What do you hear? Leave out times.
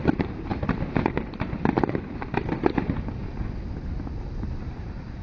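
Aerial fireworks shells bursting in quick succession, a dense run of booms and crackling bangs.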